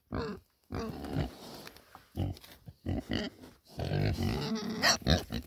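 Domestic pigs grunting in short, irregular bursts while they feed, with one louder, sharper cry about five seconds in.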